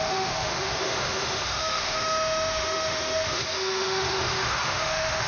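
CNC vertical mill cutting 1018 steel with a 1/2-inch five-flute chipbreaker end mill on an adaptive clearing roughing pass: a steady cutting whine with a few held tones over a hiss, briefly dipping a little before halfway through.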